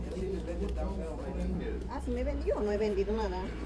New York, Times Square, shoe cleaning
New York, NY, USA, 9 September 2010, 11:56